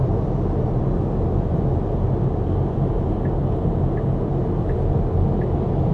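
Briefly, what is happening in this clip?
Steady road and tyre rumble of a 2023 Tesla Model Y driving on the highway in the rain.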